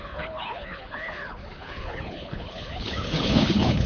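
Children's high-pitched calls and shouts from the slope, then a sled sliding fast over the snow close by, a rushing scrape that grows and is loudest near the end.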